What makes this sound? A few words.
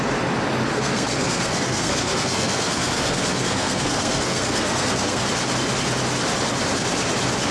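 hands rubbing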